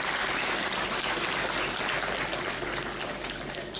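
Audience applauding, with the clapping slowly dying away.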